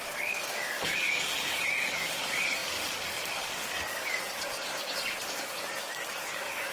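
A bird calling a few short chirps over a steady background hiss. Four clear chirps fall in the first three seconds and a few fainter ones follow later.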